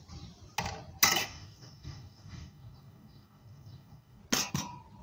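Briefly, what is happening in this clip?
Light clinks and knocks of kitchenware being handled.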